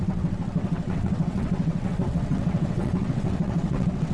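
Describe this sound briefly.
A ship's engine running steadily, a low continuous drone.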